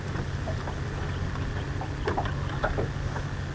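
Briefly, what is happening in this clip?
Small clicks and taps from a bass boat on the water and the gear on its deck, over a steady low hum.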